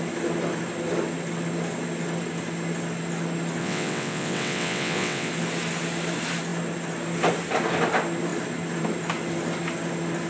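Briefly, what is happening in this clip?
Grape destemmer-crusher running with a steady motor hum, with plastic harvest lugs knocking against it and each other a few times.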